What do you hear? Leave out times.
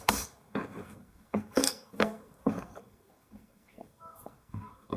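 Things being handled on a woodblock carver's bench: scattered clinks and knocks of tools and objects being set down on wood, with a few bursts of paper rustling as a printed sheet is laid over the block.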